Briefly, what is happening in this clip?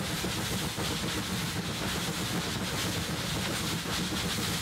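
Rebuilt SR Merchant Navy class 4-6-2 steam locomotive 35028 'Clan Line' accelerating hard with a train. Its three-cylinder exhaust gives a rapid, even beat with steam hiss, heard close up from the train's front window.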